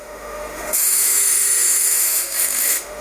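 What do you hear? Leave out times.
Bench grinder running steadily while a steel skew chisel is held to its coarse grinding wheel with light pressure.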